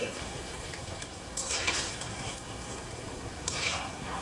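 Batter pakoras deep-frying in hot oil, a steady sizzle, with two brief louder bursts as they are stirred in the pan, about two and four seconds in.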